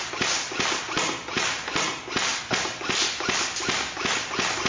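Airsoft rifle, a Steyr AUG replica, firing a rapid, continuous stream of shots.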